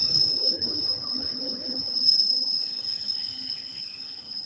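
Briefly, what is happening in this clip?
NJ Transit commuter train of bilevel coaches with an ALP-46A electric locomotive at the rear rolling past at the platform, its wheels giving a steady high-pitched squeal over the rumble of the cars.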